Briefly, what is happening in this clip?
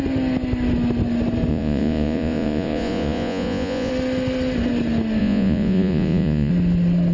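2010 BMW S1000RR's inline-four engine at track speed, its note falling and rising with the throttle and gear changes through the corners, over wind rush.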